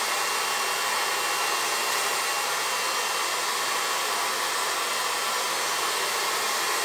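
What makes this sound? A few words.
hair dryer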